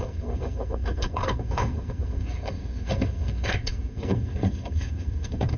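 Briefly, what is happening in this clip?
Scattered light clicks and taps, irregularly spaced, as a Torx 20 screwdriver takes screws out of a dishwasher's plastic pump housing cover and a gloved hand handles them.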